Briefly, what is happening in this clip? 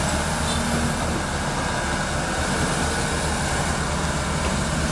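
Komatsu D31P crawler dozer's diesel engine running steadily under load as it works the soil, with occasional clanks from the tracks and blade.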